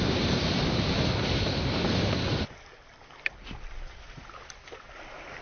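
Boat under way across open water: a loud, steady rush of wind on the microphone with water and hull noise. Near the halfway point it cuts off abruptly to a much quieter wash of calm water with a few light clicks.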